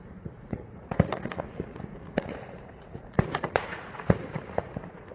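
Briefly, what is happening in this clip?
Fireworks going off all around the neighbourhood.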